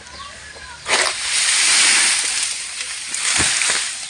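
A frond cut from a tall oil palm with a long-pole sickle comes down: about a second in, a sudden rustling crash through the fronds that lasts a couple of seconds, then one heavy thud as it hits the ground.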